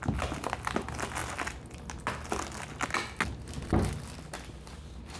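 Packaging being ripped off a tablet's retail box by hand and crumpled, a dense run of crackling and tearing with a sharper knock about three and a half seconds in.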